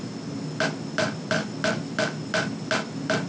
Pensione Popolo, Montreal, QC, Canada - Late night tap drip at Pensione Popolo
Just a tap dripping into the kitchen sink in Pensione Popolo's large suite.
1 January 2012, 23:30